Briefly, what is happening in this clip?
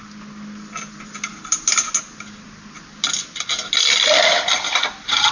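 Light metal clicks and clinks as a steel fork spring is slid down over the damping rod into a motorcycle fork tube.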